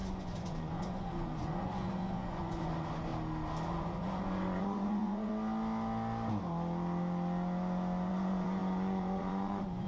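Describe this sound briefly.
Seat Leon Cup race car's turbocharged four-cylinder engine at high revs, heard from inside the stripped cabin.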